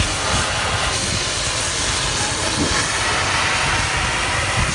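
Oxy-fuel cutting torch hissing steadily as it cuts through steel plate, with a low rumble underneath.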